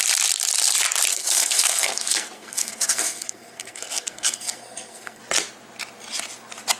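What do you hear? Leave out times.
A trading-card pack wrapper being torn open and crumpled.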